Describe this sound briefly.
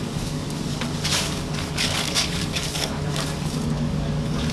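Paper sandwich wrappers crinkling and rustling as chicken wraps are handled and wrapped, in many short irregular crackles over a steady low hum of kitchen equipment.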